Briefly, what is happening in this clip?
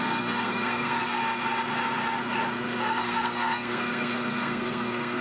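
Wood-cutting bandsaw running with a steady hum and whine while its blade cuts a long curve through a wooden board.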